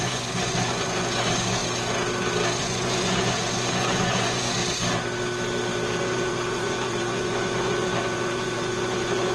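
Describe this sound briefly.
Ryobi benchtop drill press running steadily with a sanding drum in the chuck, wood pressed against the spinning drum: a constant motor hum under a rough, rasping sanding noise that varies slightly as the workpiece is moved.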